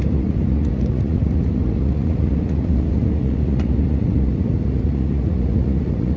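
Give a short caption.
Jet airliner cabin noise heard from a window seat over the wing during the descent to land: a steady, loud rumble of engines and airflow with a faint steady hum.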